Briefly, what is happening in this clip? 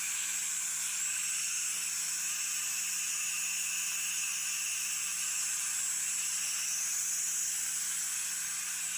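Dental suction hissing steadily as it draws blood and saliva from the mouth at fresh tooth-extraction sites, over a steady low hum.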